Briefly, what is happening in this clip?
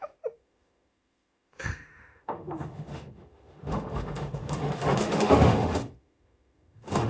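Plastic trash can being gripped and shifted.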